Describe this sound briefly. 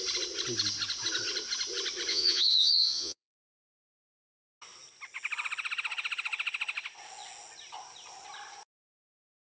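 Recorded woodpecker calls played in three separate clips with silent gaps between them.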